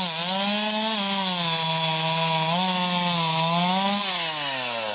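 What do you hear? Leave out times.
Chainsaw cutting through a log, its engine pitch rising and falling as it bogs and recovers under the load.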